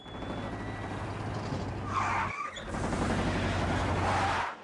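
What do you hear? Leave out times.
Car engine running and revving in several separate stretches with abrupt cuts between them, as a station wagon tows a boat trailer on a ramp.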